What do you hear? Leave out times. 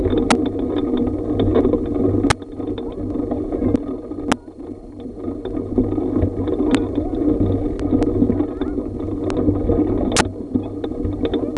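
Wind and road noise on a camera mounted on a moving bike with a Weehoo trailer bike.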